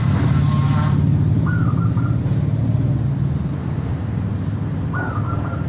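Zebra dove (perkutut) cooing: two short, stepped coo phrases, one about one and a half seconds in and one near the end. A steady low hum runs underneath.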